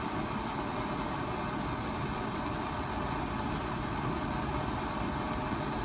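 Hand-held gas torch burning with a steady hiss, its flame heating a car thermostat to test whether it opens.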